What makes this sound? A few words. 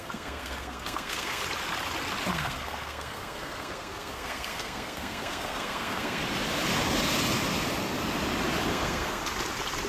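ocean waves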